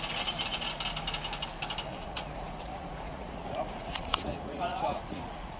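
A four-wheel-drive towing vehicle's engine running steadily under load as it drags a steam locomotive slowly along the track up a slight grade. A couple of sharp clicks come about four seconds in.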